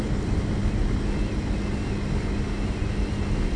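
Motorcycle riding at about 60 km/h, picked up by a lavalier mic in a helmet: steady wind rumble with a steady engine hum underneath.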